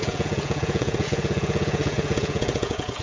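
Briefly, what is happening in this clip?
Small motorcycle engine running with a drink can tied over the exhaust outlet, giving a rapid, rattly exhaust note.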